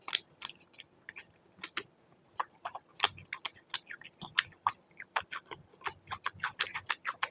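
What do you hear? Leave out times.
Close-miked chewing of chicken curry and laccha paratha: a steady stream of wet mouth clicks and smacks, broken by a couple of short pauses.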